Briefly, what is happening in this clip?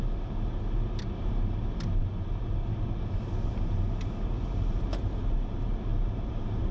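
Steady low rumble of a vehicle in motion, with a few faint clicks.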